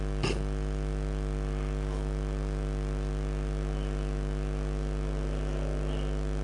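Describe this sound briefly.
Steady electrical mains hum.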